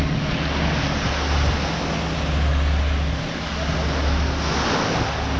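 Small ocean waves breaking on a sand beach, mixed with wind buffeting the microphone as a steady low rumble.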